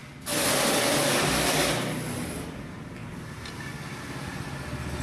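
Go-kart's 212cc single-cylinder engine revving loud for about two seconds as the kart accelerates, then dropping back to a steady, quieter idle.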